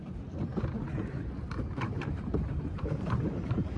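Wind buffeting the microphone over water churning and lapping around a pedal boat as it is pedalled, with a few light clicks around the middle.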